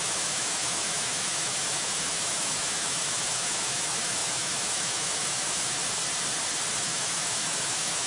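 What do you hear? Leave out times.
Steady hiss of static from the nest camera's audio feed, even throughout, with no distinct calls or knocks.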